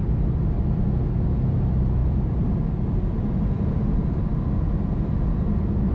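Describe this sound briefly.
Inside a semi-truck's cab at highway speed: the steady low drone of the diesel engine, mixed with tyre and road noise.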